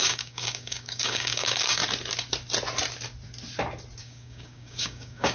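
Foil Pokémon booster pack wrapper being torn open and crinkled: dense crackling for about three seconds, then a few brief rustles.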